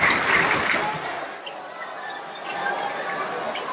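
Sound of a basketball game in a large hall: crowd noise, louder for the first second and then dropping back, with scattered short knocks of a ball being dribbled on the hardwood.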